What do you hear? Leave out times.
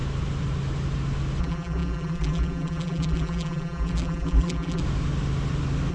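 Helicopter engine and rotors running steadily: a loud, unchanging drone with a strong low hum and a wide hiss over it.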